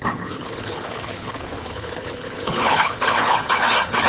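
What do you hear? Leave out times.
Water poured into a hot aluminium pan of roasted vermicelli.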